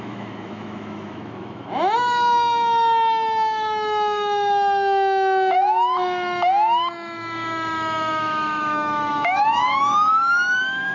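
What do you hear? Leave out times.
Fire truck's diesel engine running steadily.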